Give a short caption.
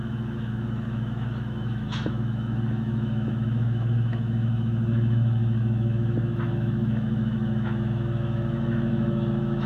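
A steady low hum, a little louder at times.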